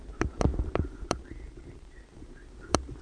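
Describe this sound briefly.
Bicycle rolling over a rough gravel path: a low tyre rumble with many irregular sharp knocks and rattles as the bike and its handlebar-mounted camera jolt over the stones.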